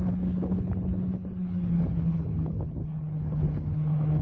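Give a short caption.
The 4.3-litre V6 of a Four Winns 180 Horizon runs at planing speed.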